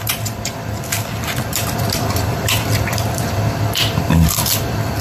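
Close-miked eating: scattered soft clicks and mouth smacks as a forkful of food is taken and chewed, over a faint steady low hum.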